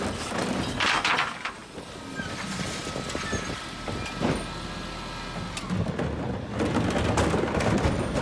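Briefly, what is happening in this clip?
Refuse lorry running in the street, with sharp knocks and clatters of plastic wheelie bins being wheeled over paving and handled at the truck.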